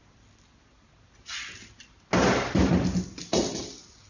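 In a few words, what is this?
toy ball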